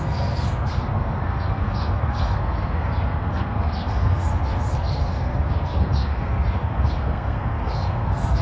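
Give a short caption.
Small birds chirping busily in many short, high, repeated notes, over a steady low rumble.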